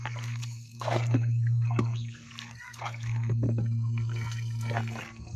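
Wooden paddle dipping and splashing in lake water as a small boat is paddled, with a few irregular splashes and knocks. A steady low hum runs under it, dropping out briefly a few times.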